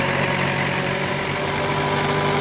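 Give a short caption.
Tractor engine running steadily while pulling a trolley loaded with soil.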